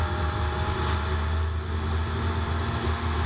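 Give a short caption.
Steady low road and engine rumble heard from inside a car cabin while driving on the highway, with faint rising tones in the first part as the vehicle speeds up.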